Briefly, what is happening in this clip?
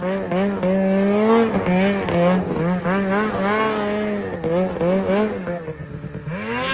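Snowmobile engine revving hard as the sled is ridden through wheelies and donuts, its pitch wavering quickly up and down with the throttle.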